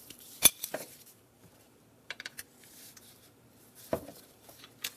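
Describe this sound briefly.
Hand tools clinking on metal: a wrench and a flat-blade screwdriver knocking against the fan clutch nuts and pulley as the nuts are broken free, in irregular sharp taps and clicks, some ringing briefly.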